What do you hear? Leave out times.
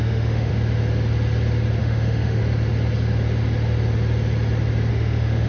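Cabin noise of a 1958 Cessna 182 Skylane in flight: the six-cylinder Continental O-470 engine and propeller drone steadily at a constant setting, with a low hum and rushing air, heard from inside the cabin.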